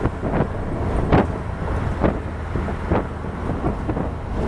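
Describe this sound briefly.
Steady low rumble of a moving vehicle, with wind buffeting the microphone.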